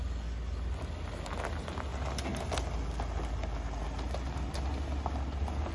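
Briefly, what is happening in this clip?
Ford F-150's 3.5-litre V6 gasoline engine idling steadily just after start-up, a constant low rumble. Scattered light clicks and crunches are heard over it.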